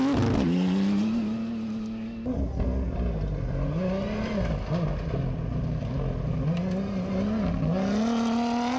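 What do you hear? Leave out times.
Rally-raid cars' engines revving hard as they pass one after another, the pitch climbing and dropping with each gear change and lift-off.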